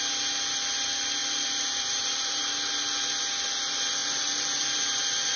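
Cordless drill running steadily at one constant speed, its diamond-tipped bit slowly grinding a hole through wet china under steady pressure. An even, unchanging whine.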